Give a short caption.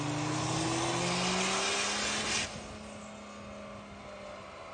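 Dodge Cummins inline-six turbodiesel making a full-load pull on a chassis dyno, loud with revs climbing steadily.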